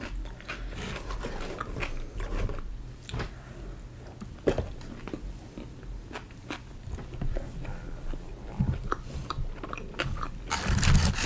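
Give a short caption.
Close-up eating sounds: chewing and crunchy bites.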